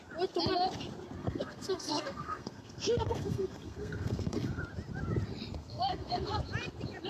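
Children calling and shouting during a football game, with a few sharp thuds of the ball being kicked, the loudest about two and a half seconds in.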